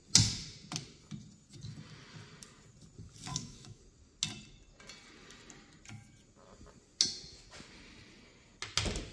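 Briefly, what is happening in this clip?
Plastic clicks and knocks from a wiper blade and its connector being unclipped from the wiper arm and handled. The clicks come at irregular intervals.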